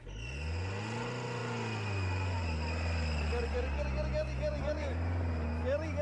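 A 4x4's engine revving under load as it climbs a rutted mud track, its pitch swelling up and dropping back several times.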